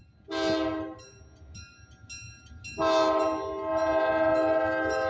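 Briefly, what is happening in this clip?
Diesel locomotive's multi-tone air horn blowing for a grade crossing: a long blast, a short one.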